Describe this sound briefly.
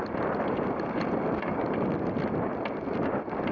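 Steady wind rush over a bicycle-mounted camera's microphone while riding, with cars going past close alongside.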